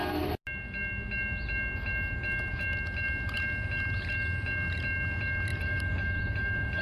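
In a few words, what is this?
railroad bell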